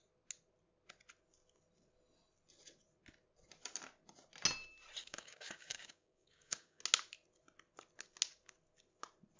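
Small plastic clicks, taps and crinkling from the PinePhone's battery being fitted into the opened phone, with a sharp click near the end the loudest.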